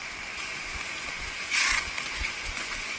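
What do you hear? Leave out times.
Hoofbeats of a ridden horse moving fast over packed wet beach sand, with wind rushing and buffeting over the microphone.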